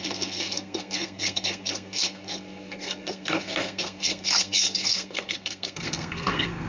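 A utensil stirring flour into cake batter in a wooden bowl: quick, irregular scraping strokes, several a second, with fainter strokes near the end.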